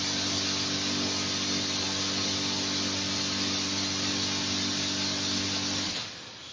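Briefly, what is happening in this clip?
Touchless car wash machine blasting high-pressure water at a car's wheel: a loud spray hiss over a steady motor hum.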